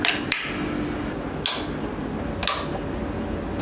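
About five sharp metallic clicks spread over three seconds; the last two each ring briefly with a high metallic tone.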